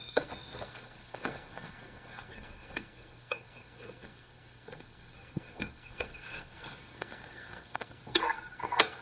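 Steel parts clinking, tapping and scraping as a chain sprocket and its hub are worked along a steel jackshaft. Now and then a faint metallic ring, and a couple of sharper clinks near the end.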